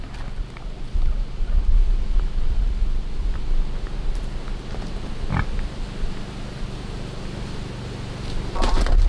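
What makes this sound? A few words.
farm animals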